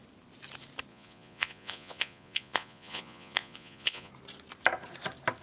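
Sharp plastic clicks, about one every half second, as the tabs of a 2009 Subaru Forester wiper switch housing are pried and popped apart, with a denser burst of plastic rattling and handling near the end.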